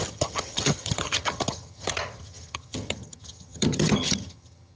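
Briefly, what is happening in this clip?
Rustling, rubbing and clicking handling noise from a phone held close and moved around.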